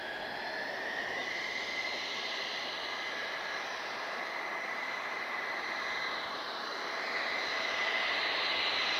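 Mitsubishi F-2's single F110 turbofan running at taxi power as the jet rolls slowly, a high steady whine over a rush of jet noise. It grows louder over the last few seconds.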